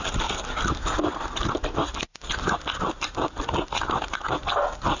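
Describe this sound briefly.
Close-miked eating of bone marrow: continuous wet chewing, lip-smacking and sucking.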